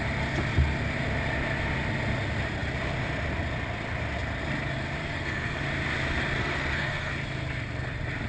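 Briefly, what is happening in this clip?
ATV engine running steadily as the quad drives along a wet gravel trail, with tyre and wind noise.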